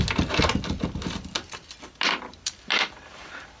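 Small metal clicks and clinks as a brass hinge and its holding screws are handled on a wooden workbench: a flurry of light ticks in the first second or so, then a few sharp separate clicks about two to three seconds in.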